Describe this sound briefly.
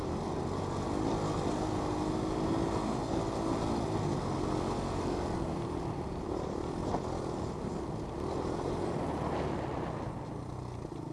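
Honda 200SX quad's single-cylinder four-stroke engine running under throttle over a bumpy dirt trail.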